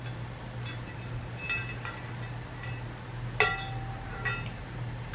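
Rose-gold metal stand parts clinking as a two-tier stand is put together by hand: about six light, separate clinks, each with a short ring, the loudest about two-thirds of the way through.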